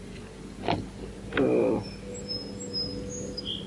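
Two sharp clicks about half a second apart, the second followed by a brief scuffling rustle, from hands handling a small fish and working the hook free. Faint bird chirps follow.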